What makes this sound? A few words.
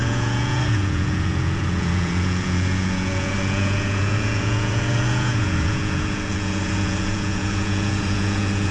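motorcycle engine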